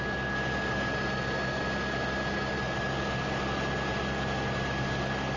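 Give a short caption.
Eurocopter AS350B Ecureuil helicopter in steady cruise, heard from inside its cabin: unbroken engine and rotor noise, a steady high tone over a low hum.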